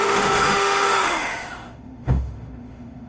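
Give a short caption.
Electric hand mixer running steadily with a whine as its beaters whip cream in a stainless steel bowl.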